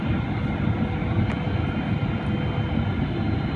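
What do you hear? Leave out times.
Steady cabin noise of a Boeing 777-300ER descending on approach, heard from inside the cabin beside its GE90-115B engine: a low rumble with several steady whine tones layered over it.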